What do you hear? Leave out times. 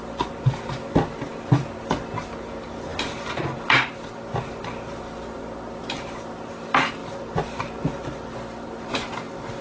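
Dough being portioned with a metal bench scraper on a wooden board: scattered soft taps and knocks as the scraper cuts through and the dough pieces are handled and set down, with a couple of sharper knocks. A faint steady hum sits underneath.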